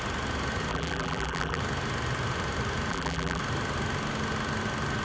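Steady low mechanical hum with a faint, steady high whine above it, unchanging throughout.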